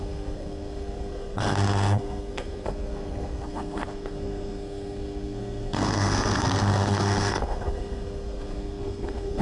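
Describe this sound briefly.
Electric arc welder tack-welding three steel nuts together: six short bursts of arc crackle.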